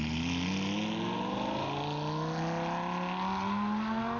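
Lamborghini Gallardo Spyder's V10, fitted with a loud aftermarket exhaust, accelerating away with its pitch rising steadily.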